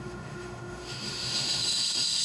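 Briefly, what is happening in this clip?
Bandsaw cutting hard maple along curved template lines.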